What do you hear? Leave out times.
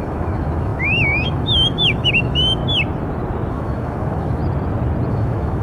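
Oriental magpie-robin singing.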